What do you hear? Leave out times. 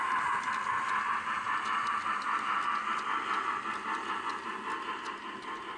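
H0-scale model freight train running on the layout: the whir of the Elkom 556.0 steam locomotive's motor and the rattle of the hopper wagons' wheels on the track, growing fainter as the train moves off into the tunnel.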